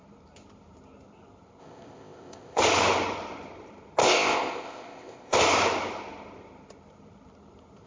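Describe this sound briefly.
Seven gunshots at uneven intervals, fired in neighbouring lanes of an indoor shooting range.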